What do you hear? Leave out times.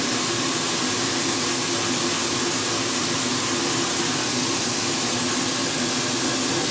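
Laboratory shotcrete spray nozzle (Sika MiniShot) spraying mortar with compressed air: a steady hiss.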